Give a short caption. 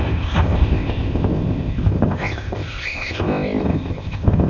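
Wind buffeting the microphone, with an RC car's electric motor whining up and down in pitch as it accelerates and slows, and its tyres knocking over the street surface.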